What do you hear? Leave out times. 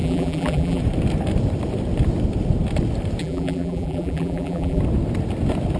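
Mountain bike ridden fast over a dirt and grass trail, heard from a helmet-mounted camera: a steady low rumble of wind on the microphone and tyres on the ground, with light scattered clicks and rattles.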